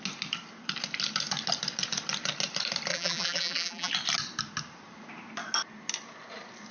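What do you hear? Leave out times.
Small spring whisk beating eggs in a glass mug.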